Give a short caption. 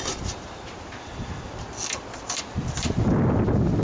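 Scattered light metallic clicks and clinks from a steel tape measure being handled against a wooden post.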